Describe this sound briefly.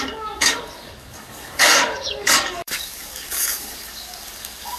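Burger patties and chicken sizzling on a charcoal grill grate: a steady hiss with scattered faint crackles.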